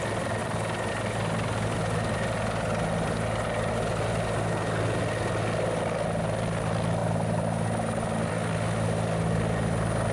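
Military helicopter's steady rotor and engine noise, unchanging throughout, cutting off abruptly near the end.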